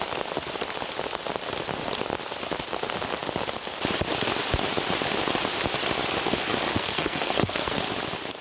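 Heavy rain falling on a forest stream and leaf litter: a steady hiss of drops with scattered louder taps. It gets louder about three and a half seconds in and fades out at the very end.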